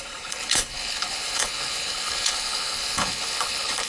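Hard plastic parts of a Thundersaurus Megazord action figure clicking as it is handled: four sharp separate clicks about a second apart, the first the loudest, over a faint steady hum.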